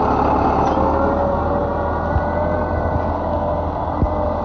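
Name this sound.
tractor engine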